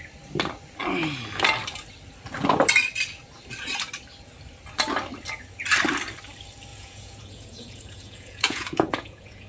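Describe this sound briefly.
Scissors and a knife snipping and scraping at a large silver carp on wet concrete.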